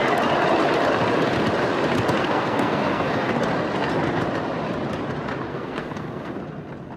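Small ride-on passenger train rolling along its track with clicking wheels, fading as it moves away and mostly gone near the end.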